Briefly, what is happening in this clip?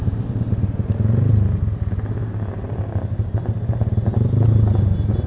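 Motorcycle engine running under way in a crowd of other motorcycles, with wind rushing past.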